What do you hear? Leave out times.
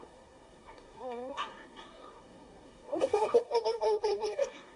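A domestic cat meowing in several short, gliding calls, played back through a device's speaker from a cat video.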